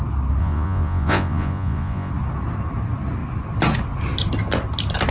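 Hard objects knocking and clicking: a single knock, a louder knock about three and a half seconds in, then a quick run of small clicks near the end, over a low steady rumble.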